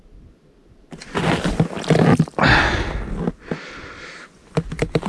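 Rustling and handling noise as an ice angler lands a small rotan (Amur sleeper) through the ice hole, coming in several short spells. A few sharp clicks follow near the end.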